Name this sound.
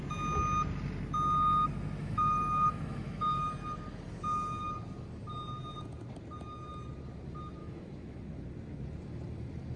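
loader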